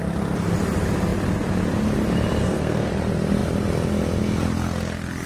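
Motor vehicles in slow road traffic, engines running steadily close by, with motor scooters among them. The engine sound eases slightly near the end.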